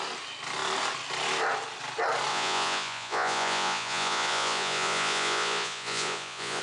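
Small motor scooter's engine running and revving, its pitch rising and falling several times as it is ridden off.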